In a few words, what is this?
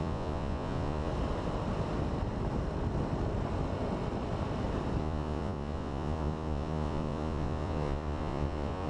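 motorcycle engine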